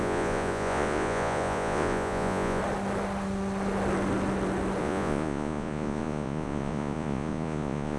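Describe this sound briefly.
Engine and propeller of a Su-26 aerobatic model plane heard from on board, running at a steady pitch that changes with the throttle.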